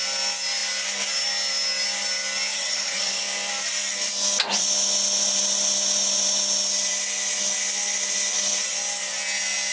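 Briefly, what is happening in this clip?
Table saw running and cutting through a plywood sheet: a steady motor hum with a loud, high hiss from the blade in the wood.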